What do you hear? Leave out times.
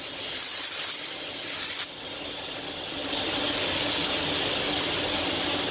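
Air spray gun hissing as paint is sprayed, the hiss swelling and dipping with each pass.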